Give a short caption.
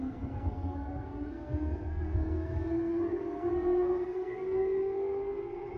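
Seibu 2000 series electric train running under power: a loud motor and gear whine of several tones rising slowly in pitch as the train gathers speed, over a low rumble from the wheels and track.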